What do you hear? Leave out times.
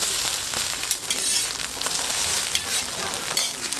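Food sizzling steadily as it fries, with frequent sharp clicks and scrapes of a cooking utensil working it.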